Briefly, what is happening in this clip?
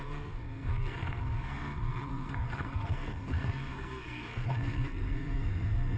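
Ski-Doo snowmobile engine running under throttle while the sled plows through deep powder, heard as a continuous, uneven low rumble.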